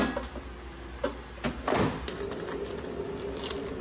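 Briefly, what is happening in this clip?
Kitchen handling sounds: scattered clicks and clatters of dishware and plastic.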